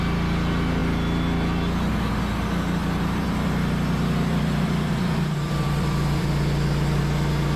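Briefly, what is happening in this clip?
Wood-Mizer LT15 band sawmill running steadily.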